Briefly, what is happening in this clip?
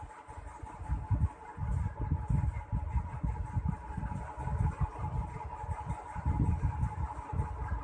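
A steady mechanical hum with a constant tone, under an irregular low rumble that rises and falls throughout.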